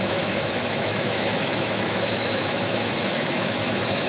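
Steady roar of a restaurant wok station, its gas burner running under a wok of simmering chilli sauce.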